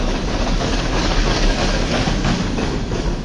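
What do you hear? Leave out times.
Freight train's tank cars and covered hopper cars rolling past close by, their steel wheels running on the rails with a clacking over the rail joints.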